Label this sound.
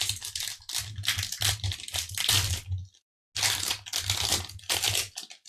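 foil wrapper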